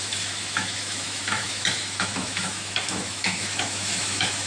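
A spatula stirs and scrapes chopped vegetables and shrimp in a frying pan over a gas flame. The food sizzles steadily under sharp taps of the spatula on the pan, about two a second.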